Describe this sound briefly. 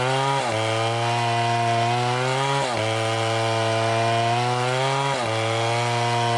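Large STIHL two-stroke chainsaw cutting through a palm log under full throttle.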